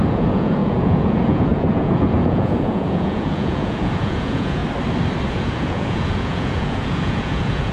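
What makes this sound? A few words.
passenger train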